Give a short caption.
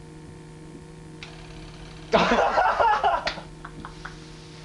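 Steady electrical mains hum.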